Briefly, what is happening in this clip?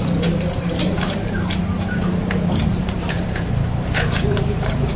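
Food being mixed and picked up by hand on a steel plate: irregular light clicks and scrapes against the metal, over a low steady hum.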